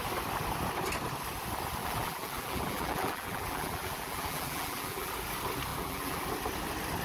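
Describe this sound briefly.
Dump truck's diesel engine running steadily while its bed tips and the load of soil and rock slides off, with wind buffeting the microphone.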